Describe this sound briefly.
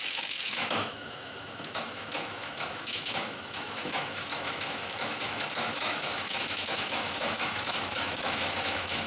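Bicycle drivetrain turned by hand on a repair stand: the chain runs over the new chainrings and the rear cassette with ratcheting freehub clicks and gear-change clicks.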